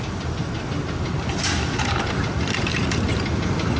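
Steady low rumble of an auto repair shop, with a few sharp clicks and knocks about two seconds in.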